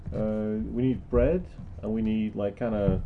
neoscenes: preparing for the ADA food
Wanganui East, New Zealand, 6 December 2010, 20:22